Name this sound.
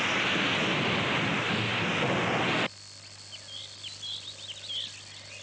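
rainstorm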